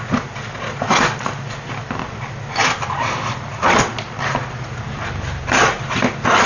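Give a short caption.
A Gerber Ultimate Pro survival knife's stainless steel blade slicing through rolled-up magazine paper. About six quick, irregularly spaced cuts sound as short swishes and rips.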